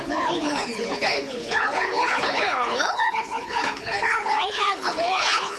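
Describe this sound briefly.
A roomful of young children talking and calling out at once, many high voices overlapping.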